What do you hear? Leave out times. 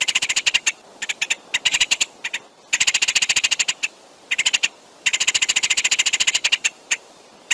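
Red-headed woodpecker calling.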